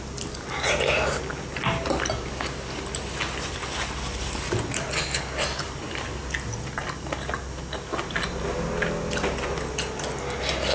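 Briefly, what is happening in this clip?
Close-up eating sounds: chewing and sipping of chicken noodles and broth, with a wooden spoon scraping and tapping in a ceramic bowl. Many small clicks throughout.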